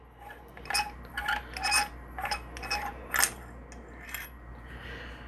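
Screw-together metal handle sections of a survival axe being unscrewed by hand: a string of small metallic clicks and clinks, some with a short ring, as the pieces knock together.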